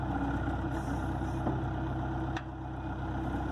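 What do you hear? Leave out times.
2005 John Deere 410G backhoe's four-cylinder turbo diesel engine running steadily at idle, with a few light clicks.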